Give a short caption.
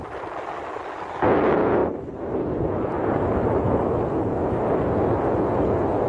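Wind buffeting the microphone of a hand-held phone on a moving bicycle: a rough rushing noise that grows.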